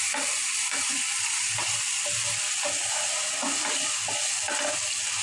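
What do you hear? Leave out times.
Ground green chillies, mustard seeds, cumin, curry leaves and ginger-garlic paste sizzling in hot oil in a nonstick frying pan: the tempering for a spiced potato filling. A wooden spatula stirs it, giving frequent scraping clicks against the pan.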